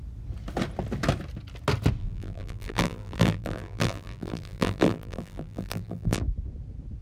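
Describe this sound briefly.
Plastic VHS tape cases being handled.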